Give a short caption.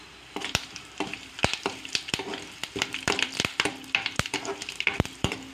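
Tadka of dried red chillies, curry leaves and turmeric sizzling in hot oil in a kadai.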